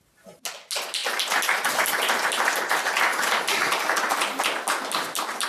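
Audience applauding, breaking out suddenly just under a second in and keeping up a dense, steady clapping.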